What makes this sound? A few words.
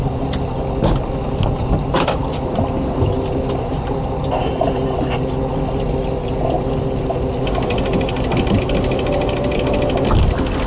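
boat motor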